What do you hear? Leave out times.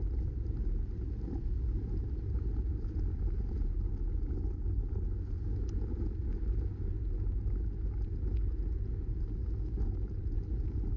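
Wind rumbling on the microphone of a camera on a moving bicycle, joined by passing car traffic.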